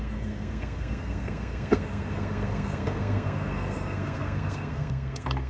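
Plastic engine cover of a small outboard motor being handled and set aside: a sharp knock about one and a half seconds in and a few light clicks near the end, over a steady low rumble.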